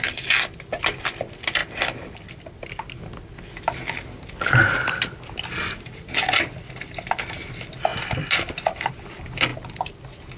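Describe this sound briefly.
Wallpaper being ripped off a wall in irregular tearing and crackling bursts, with a dog pulling at the strips with its mouth.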